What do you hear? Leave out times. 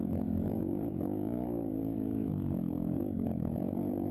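Honda CRF dirt bike engine being ridden.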